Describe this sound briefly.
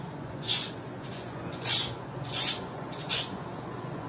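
Hand running through long straight hair close to the microphone: about six short, soft rustling swishes.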